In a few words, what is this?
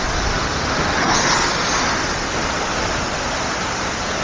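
sea waves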